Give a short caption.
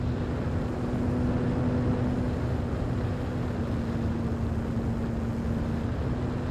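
Radio-controlled Pitts Special model biplane's motor and propeller, heard from a camera on board, a steady hum over rushing airflow.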